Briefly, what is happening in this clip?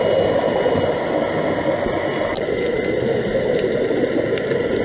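Underwater sound picked up through a dive camera's housing.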